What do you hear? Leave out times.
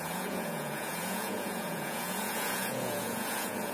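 Vehicle engine revved up and down several times through a homemade stainless-steel 'suos' exhaust tip, the pitch rising and falling with each blip and a rushing hiss swelling with the revs.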